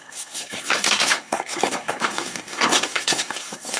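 An irregular run of sharp clicks and rustles, several a second, thickest about a second in.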